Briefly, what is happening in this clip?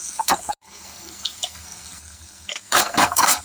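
Cashew nuts clattering and rattling in a frying pan as they are stirred with a spatula.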